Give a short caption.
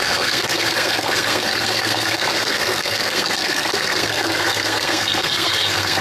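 Water trickling and babbling steadily in a shallow stream, with a few short high chirps over it.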